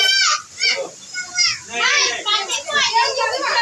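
Children's excited voices and calls, with a loud, very high-pitched child's squeal at the start.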